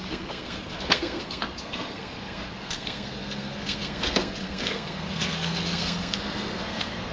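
A wooden cable spool rolled along a concrete sidewalk, unwinding a bundle of beverage-line hoses that drag along the ground. Scattered light clicks and taps sound over a low steady hum.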